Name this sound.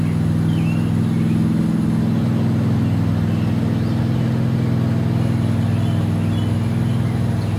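motor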